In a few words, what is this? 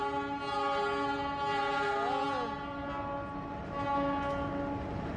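train horn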